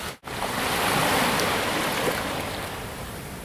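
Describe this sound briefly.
Sea waves breaking and washing up a sandy beach.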